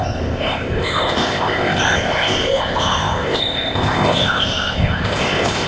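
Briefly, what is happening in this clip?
Badminton rackets striking shuttlecocks in scattered sharp hits, sneakers squeaking briefly on a hardwood gym floor, and players' voices, all echoing in a large hall.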